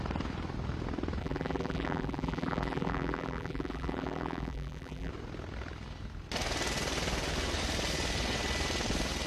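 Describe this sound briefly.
V-22 Osprey tiltrotor's rotors and engines running: a steady low drone under a wash of noise.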